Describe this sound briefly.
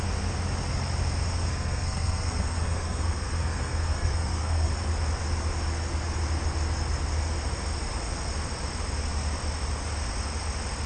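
Steady chorus of insects, a constant high-pitched chirring, over a steady low rumble.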